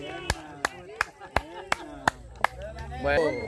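Hand clapping in a steady rhythm, about three claps a second, celebrating a goal, with shouting voices between the claps. A man's shout rises near the end.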